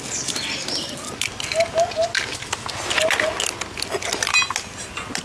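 Eggs being cracked open with a knife: a string of sharp shell cracks starting about a second in, with a few short bird chirps between them.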